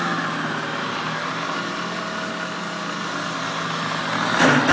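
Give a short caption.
Ninja Chef high-speed blender running its ice-cream program, blending ice, vanilla creamer and milk.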